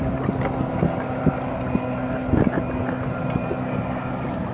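Motorboat engine running at a steady speed, with wind buffeting the microphone and a few sharp knocks through it.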